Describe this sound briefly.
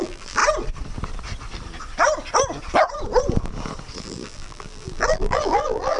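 Small dogs barking in short, repeated yaps during play.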